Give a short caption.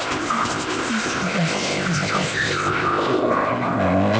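Rally cars driven hard on a tarmac stage: engine revs climbing and dropping again and again through the gears.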